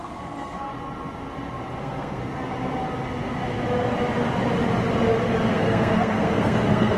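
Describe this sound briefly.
NJ Transit electric push-pull commuter train of Multilevel coaches pulling into a station and braking to a stop. It grows louder as it approaches.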